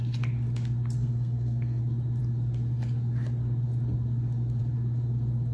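A steady low hum runs throughout, with faint wet squishes and small clicks of a soft, overripe mango being handled and peeled by hand. A brief louder noise comes near the end.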